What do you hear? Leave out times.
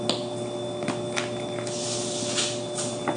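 Thick (20 mil) clear protective film crackling and crinkling as it is peeled off a car's door and rocker panel and bunched in the hands, in irregular sharp crackles with a few louder clusters, over a steady hum.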